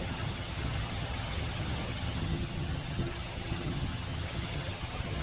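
Steady rushing roar of a waterfall, with wind buffeting the microphone as a gusty low rumble.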